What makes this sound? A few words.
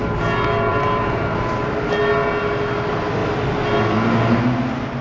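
church bell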